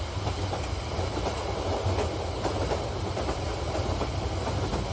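Long electric model freight train rolling past on sectional toy track: a steady low rumble with rapid clicking of the wheels over the rail joints.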